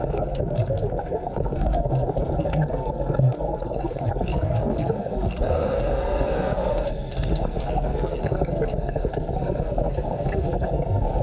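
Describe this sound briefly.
Scuba diver breathing through a regulator underwater.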